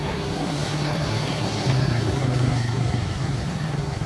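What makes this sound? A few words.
vehicle engine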